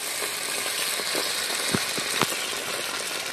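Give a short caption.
Hot oil in a kadai sizzling and bubbling as breadcrumb-coated bread samosas are dropped in to deep-fry.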